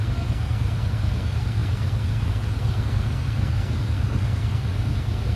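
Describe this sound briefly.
Queued road traffic, cars and motorcycles, idling with a steady low engine rumble.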